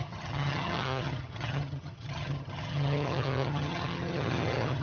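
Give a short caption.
Formula Offroad buggy's engine revving hard, the revs swinging up and down again and again, while it claws up a steep loose-gravel slope with its tyres spinning.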